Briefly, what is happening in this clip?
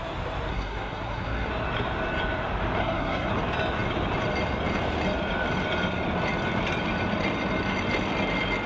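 Blackpool heritage trams running along the promenade street track: a steady rumble of steel wheels on rail, with faint high tones that come and go.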